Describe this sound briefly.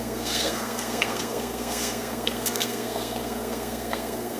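A person biting into and chewing a chicken sandwich, faint soft chewing and small ticks over a steady low hum.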